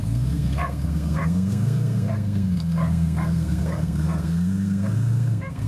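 A dog barking repeatedly, about two barks a second, over a vehicle engine running with its note rising about one and a half seconds in and falling again near the end.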